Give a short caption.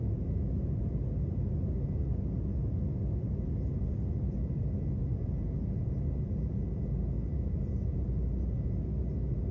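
Cabin noise of an Embraer 175 taxiing, heard from inside: its two General Electric CF34 turbofans run steadily at taxi power as a low, even rumble, with a thin steady whine above it.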